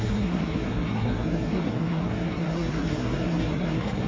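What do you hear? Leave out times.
A boat's engine running steadily, heard from on board while the boat is under way: an even low hum under a broad hiss, with no change in pace.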